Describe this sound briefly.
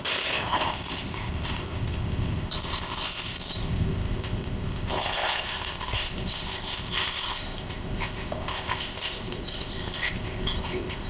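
Water boiling in a stainless-steel pot as tube pasta is dropped in by hand, with spells of splashing and bubbling and a few sharp clicks of pasta knocking against the pot.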